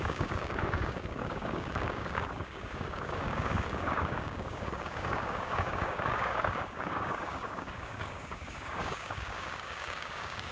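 Wind buffeting the microphone: a steady rushing noise over a low rumble.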